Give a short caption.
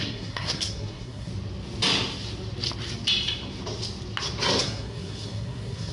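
Kitchen handling noises: scattered clanks, knocks and clinks of pans, utensils and dishes being moved and set down.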